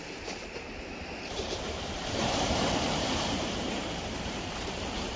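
Sea waves surging and washing against the shore, with a wave swelling louder about two seconds in.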